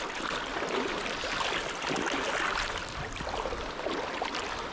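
Shallow trout stream rippling, with water sloshing and splashing unevenly around the legs of someone wading downstream through the current.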